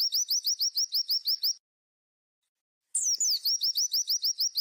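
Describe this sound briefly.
Oriental white-eye (pleci) singing its long 'wit wit' phrase.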